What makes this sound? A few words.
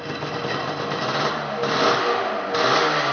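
jet ski engine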